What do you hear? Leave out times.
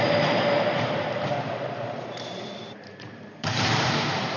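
A volleyball struck hard in a spike.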